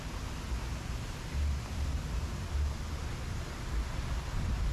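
Wind buffeting a phone's microphone outdoors: uneven low rumbles that swell and fade, over a steady hiss.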